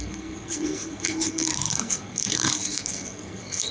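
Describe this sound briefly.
Red origami paper crinkling and rustling as it is folded and creased by hand, in short scattered crackles with a few sharp clicks.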